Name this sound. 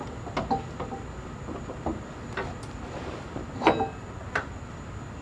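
mower belt handling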